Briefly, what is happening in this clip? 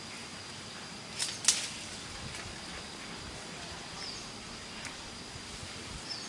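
Rustling of someone pushing through dense undergrowth.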